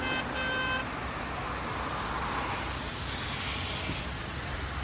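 Steady highway traffic noise from passing cars, buses and trucks, with a vehicle horn tooting twice in quick succession within the first second.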